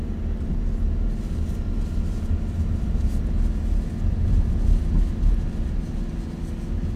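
A campervan's engine and road noise heard from inside the cab while driving: a steady low rumble.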